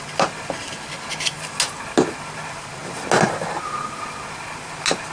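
Scattered light clicks and taps of small parts being handled while a steel bearing with dome nuts is glued into a wooden holder: about six short ticks, the loudest a double tap a little past halfway.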